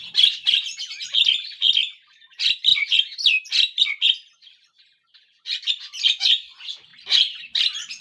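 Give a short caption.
Javan myna calling.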